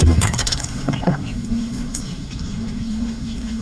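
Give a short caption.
A steady low electric motor hum aboard a bass boat, under the clatter and metallic clinks of a caught bass and tackle being handled on the deck.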